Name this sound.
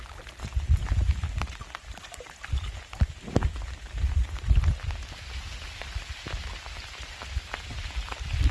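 rain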